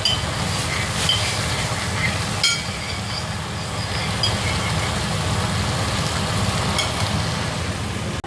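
Chicken stir-frying in a wok, with a metal spatula clinking against the pan about five times, over a steady low hum.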